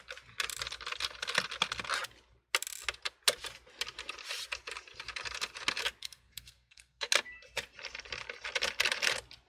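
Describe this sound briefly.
Phillips screwdriver turning out the small screws of an MSI GF63 Thin laptop's plastic bottom panel.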